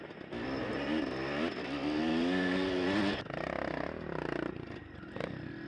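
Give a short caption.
Dirt bike engine, heard from the rider's helmet camera, revving up and down over and over as the throttle opens and closes through the gears, with wind on the microphone.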